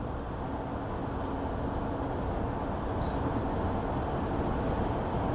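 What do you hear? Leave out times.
Steady road and engine noise heard from inside a moving car.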